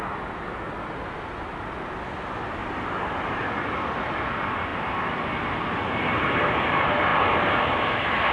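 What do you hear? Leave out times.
Jet airliner approaching to land, its engine noise a steady rumble growing louder throughout.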